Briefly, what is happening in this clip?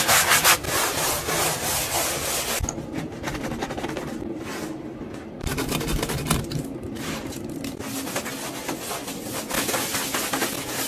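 A sponge scrubbing wet bathtub and tile surfaces, rubbing in quick repeated strokes.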